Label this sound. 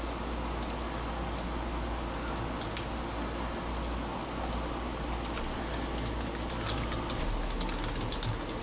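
keyboard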